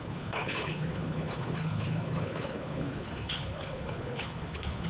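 Metal hand tools clinking and ticking against a motorcycle engine's cylinder head, a few separate sharp clicks, the loudest about half a second in, over a low steady hum.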